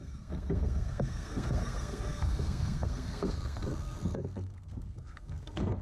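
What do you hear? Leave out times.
Wind rumbling on the microphone and water slapping and splashing against a fishing kayak's hull, with scattered knocks.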